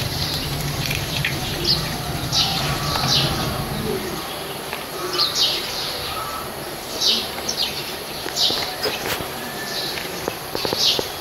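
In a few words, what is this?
rooster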